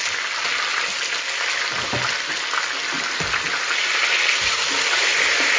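Hot oil sizzling steadily around a whole smoked chicken as it browns in a pot, getting a little louder in the second half. A few light knocks come from a ladle and wooden spoon turning the chicken.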